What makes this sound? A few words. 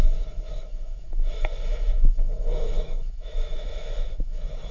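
breathing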